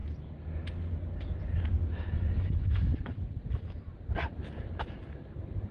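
A man doing a burpee in a weight vest on an exercise mat: movement, thuds and hard breathing, with a low rumble through the middle and two short sharp sounds near the end.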